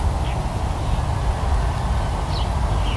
陵水湖水鳥保護區, Lieyu Township - Waterfowl Sanctuary
Waterfowl Sanctuary, Birds singing, Forest, Wind
Zoom H2n MS +XY